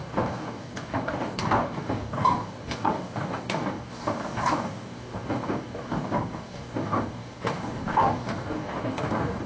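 Marker writing numbers on a whiteboard: a run of short, irregular strokes and brief squeaks.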